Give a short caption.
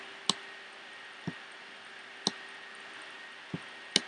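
Computer mouse button clicks.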